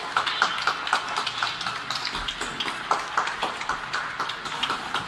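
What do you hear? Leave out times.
Rain falling, with many irregular drops ticking close by.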